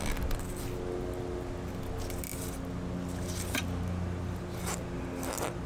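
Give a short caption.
Fillet knife cutting along a speckled sea trout over its rib cage: a few short, crisp snips as the blade goes through the small rib bones.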